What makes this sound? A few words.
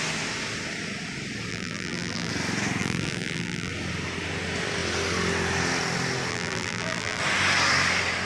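road traffic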